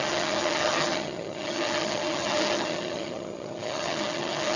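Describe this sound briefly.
Ammco brake lathe running with a steady motor hum while its cutting bits scrape through a layer of rust on the spinning brake rotor.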